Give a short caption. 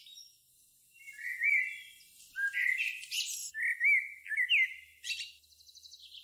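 Songbirds singing.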